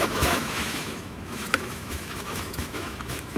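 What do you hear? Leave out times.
Fallen chestnut leaves rustling and pattering as they are shaken out of a blower-vac's cloth collection bag into a plastic compost bin, with the bag's fabric rustling and scattered light clicks.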